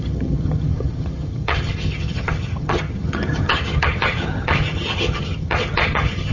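Chalk writing on a blackboard: a faint run of short, irregular taps and scratches as words are written, beginning about one and a half seconds in.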